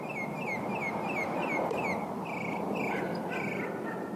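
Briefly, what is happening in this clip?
Steady hum of a large honey bee swarm flying around the hive.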